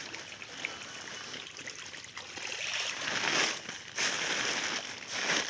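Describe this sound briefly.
Water splashing and sloshing as a crowd of fish churns at the surface, fighting over food.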